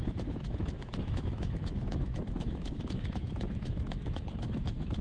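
Hooves of a harness horse pulling a jog cart at a trot on a gravel road, beating in a steady, even rhythm of sharp clops. A steady low rumble runs underneath.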